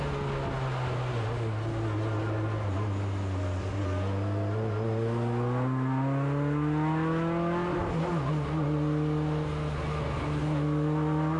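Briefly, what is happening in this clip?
Honda Integra (RSX) race car's engine heard from inside its stripped cockpit, running hard around a circuit. Its pitch climbs steadily under acceleration and drops sharply at gear changes, falling away where the car slows for corners.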